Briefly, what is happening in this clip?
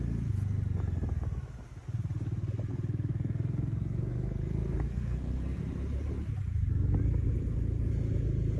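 Motorcycle engine running under way on a rough gravel road, heard from the rider's seat. Its pitch rises a few times as the bike picks up speed.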